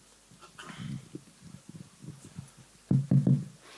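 Handheld microphone tapped three times in quick succession, sharp thumps about three seconds in, as it is checked before use. Faint low handling noise comes before the taps.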